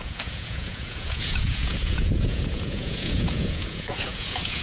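Meat tipped into a hot frying pan and stir-fried: a sizzle flares up about one and a half seconds in and again near three seconds, with a spatula clicking and scraping against the pan.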